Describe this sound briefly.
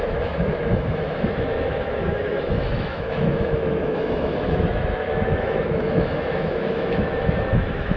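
Zero 11X electric scooter's hub motors whining as it rides, the pitch gliding up and down with speed, over wind and tyre rumble on the chest-mounted microphone.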